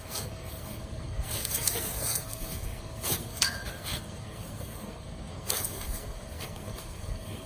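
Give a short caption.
Grass rustling as a Dalmatian puppy rubs and rolls in a clump of long, narrow-bladed grass.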